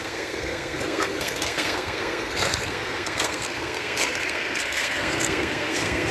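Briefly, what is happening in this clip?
Rough surf breaking and washing over a pebble beach.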